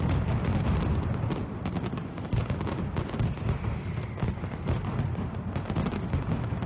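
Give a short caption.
Mascletà.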